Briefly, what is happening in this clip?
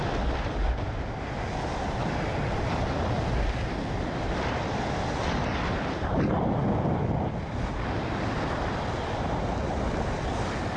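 Loud, steady wind buffeting on the microphone of a camera riding on a Zero 10X electric scooter at speed, with low road rumble underneath.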